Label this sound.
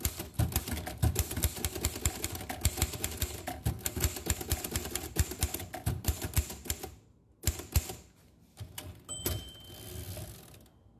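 typewriter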